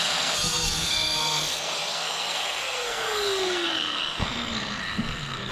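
Handheld angle grinder cutting through a black porcelain floor tile, a steady harsh grinding. In the second half the pitch falls as the motor slows.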